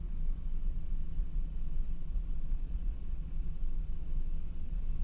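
A steady low mechanical rumble with a hum, with no change in level.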